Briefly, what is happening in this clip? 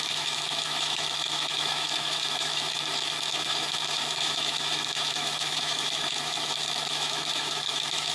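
Underwater ambience picked up by a spearfisher's camera: a steady low hum under a continuous crackle of fine clicks.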